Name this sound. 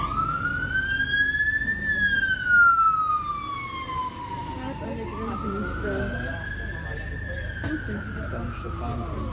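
siren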